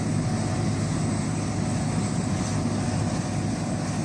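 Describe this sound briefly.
Tractor engine running steadily while working a heat-impact (thermal) weeder, with a constant rushing hiss over the engine hum and no change in pace.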